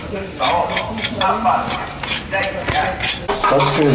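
A blunt knife scraping the old dead bark off a grapevine branch in quick repeated strokes, about two to three a second, to expose the wood so the vine will bud.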